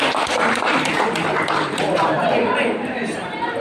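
Table tennis ball clicking off the paddles and table in a quick rally, about three hits a second, which stops a little under two seconds in. Voices chatter steadily underneath.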